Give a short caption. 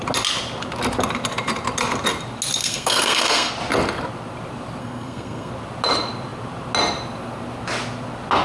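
Metal engine parts clinking and knocking as the finned cylinder head and cover plates are worked loose, lifted off and set down on a metal workbench.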